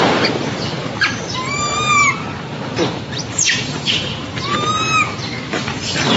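Baby macaque giving faint, high, arched cooing calls, each about half a second long, once about one and a half seconds in and again about four and a half seconds in, with a few short rising squeaks between.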